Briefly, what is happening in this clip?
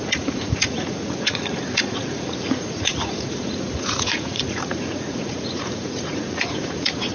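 A person chewing a mouthful of rice and meat, with sharp wet mouth clicks and smacks at irregular moments, about ten in all, over a faint steady background.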